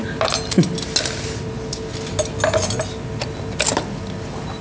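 Scattered clinks and clicks of cutlery, crockery and glassware being handled, with a handful of sharper clinks spread through.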